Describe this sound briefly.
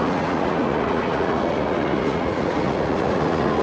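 Freight cars of a CSX mixed freight train, including flatcars loaded with big pipes, rolling past at speed: a steady, loud rumble and clatter of steel wheels on the rails.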